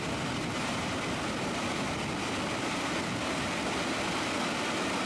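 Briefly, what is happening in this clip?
WashTec EasyWash gantry car wash running its drying stage: the dryer blowers give a loud, steady rush of air with a faint whine.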